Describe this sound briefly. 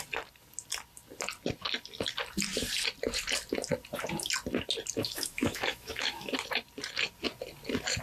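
Wet, close-up chewing and mouth sounds of eating creamy shrimp fettuccine alfredo: a dense run of small sticky smacks and clicks.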